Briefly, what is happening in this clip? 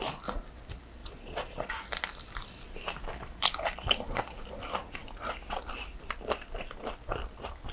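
Churros being bitten and chewed, a dense, irregular run of crisp crunches.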